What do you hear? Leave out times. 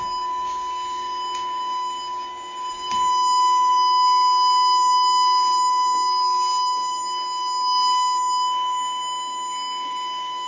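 A continuous 1 kHz censor bleep tone, held unbroken, blotting out a long angry outburst of swearing. A few knocks show through underneath.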